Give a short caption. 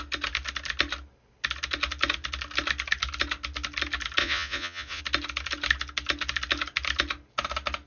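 Keychron K6 mechanical keyboard with stock Gateron Blue clicky switches, stock case and stock stabilizers, typed on at a fast pace: a dense run of key clicks broken by several brief pauses.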